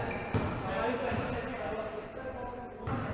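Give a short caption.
Basketball being dribbled and bounced on the court during a pickup game, with repeated thuds and the voices of players calling out, echoing in a large indoor gym.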